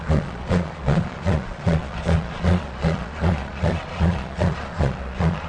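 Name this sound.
steam locomotive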